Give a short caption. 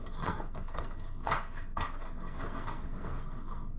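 Foil trading-card packs being torn open and their wrappers crinkled, in irregular rustles and short rips.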